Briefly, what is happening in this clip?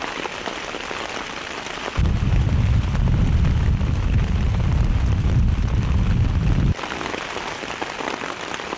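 Heavy rain falling steadily, a dense hiss full of small drop ticks.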